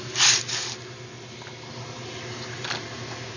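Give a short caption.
The threaded metal cap of a grain moisture tester's hand grinding cell is screwed down on a barley sample by its T-handle, giving short metallic scrapes and grinding rasps. A steady engine drone runs underneath.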